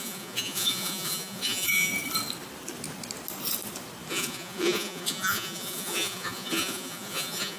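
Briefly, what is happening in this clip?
Metal fork clinking and scraping against a ceramic plate as a chopped salad is tossed, in short irregular clicks.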